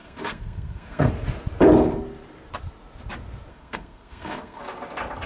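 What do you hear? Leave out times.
Hands working an old Chevy pickup's steel tailgate and its hanging chain: irregular metal clinks, knocks and chain rattles.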